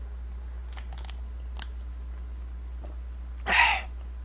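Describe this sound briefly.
A person sipping instant ramen broth from the foil bag in a bowl: faint mouth clicks and lip sounds.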